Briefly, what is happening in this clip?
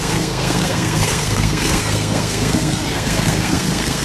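A motorboat's engine running steadily at speed, with water rushing and splashing along the hull.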